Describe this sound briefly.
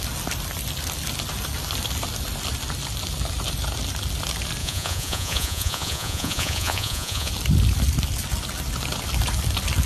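Small wood fire crackling and hissing under fish roasting on the embers.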